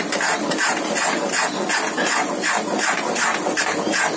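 Metal spatula scraping the bottom of a kadhai in quick, even strokes, several a second, while stirring semolina and gram flour roasting in ghee over a low flame until golden.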